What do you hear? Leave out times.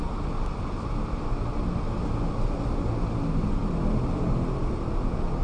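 Road traffic noise.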